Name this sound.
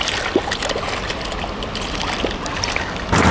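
fish splash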